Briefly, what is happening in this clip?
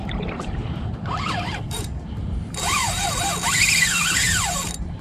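Spinning reel being cranked while fighting a hooked fish.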